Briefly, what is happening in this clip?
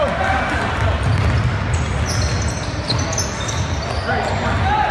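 Basketball game noise in an echoing gymnasium: indistinct shouts from players and spectators, a basketball bouncing on the hardwood floor, and short high sneaker squeaks as players run the court.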